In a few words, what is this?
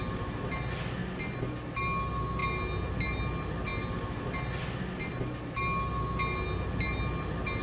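train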